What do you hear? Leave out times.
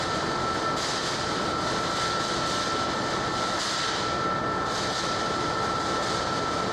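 Amtrak ACS-64 electric locomotive approaching slowly: a steady whine from its electrical equipment and blowers over hiss that swells and fades.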